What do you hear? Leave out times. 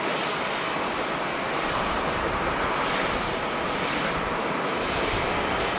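Jet engines of a StarFlyer Airbus A320 as it rolls along the runway.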